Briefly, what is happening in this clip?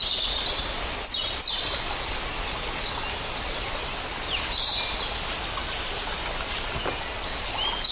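Small birds chirping and singing: short, high calls scattered throughout over a steady background hiss.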